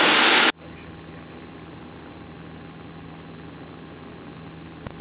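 Piper Cherokee's engine and propeller droning steadily at full power in the climb just after lift-off, heard inside the cabin. A loud hissing rush in the first second cuts off sharply.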